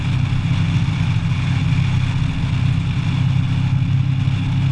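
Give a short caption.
Kawasaki ER-6n's parallel-twin engine running at steady revs under wind noise.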